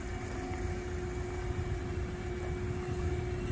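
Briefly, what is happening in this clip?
Norfolk Southern freight train passing.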